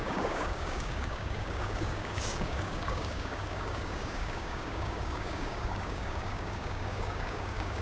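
Shallow creek running over gravel and stones: a steady rush of flowing water.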